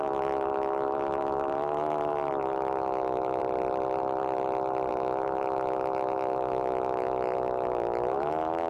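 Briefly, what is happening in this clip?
Two-stroke chainsaw in a chainsaw mill running at full throttle while ripping lengthwise through a red cedar log to cut a plank. The engine note holds steady but sags briefly and recovers several times under the load of the cut.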